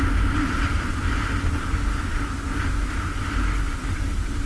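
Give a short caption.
Steady muffled wind buffeting on a GoPro inside its waterproof housing during a chairlift ride: a low rumble with a faint, wavering hum over it.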